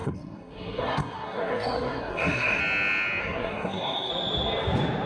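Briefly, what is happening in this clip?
A basketball bouncing on a hardwood gymnasium floor during a game.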